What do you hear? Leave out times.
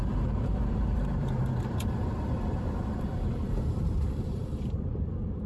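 Car interior while driving on a wet road: steady engine hum and tyre noise.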